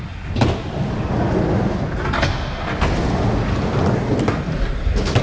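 Skateboard wheels rolling through a skate bowl, a steady low rumble, broken by several sharp clacks and knocks of the board.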